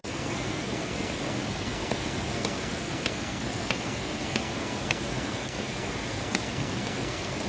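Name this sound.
ambient noise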